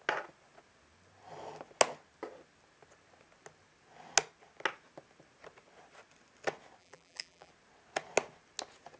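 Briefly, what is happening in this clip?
Small metal blade cutting along the flap of a cardboard box: a string of irregular sharp clicks and taps as the blade catches and snaps through the cardboard and tape.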